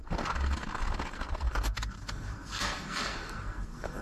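Footsteps on a debris-strewn concrete floor: gritty crunching and scraping with scattered clicks and knocks.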